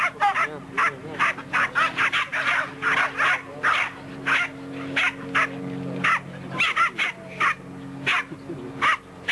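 Terriers barking over and over, several short, sharp barks a second, over a steady low hum.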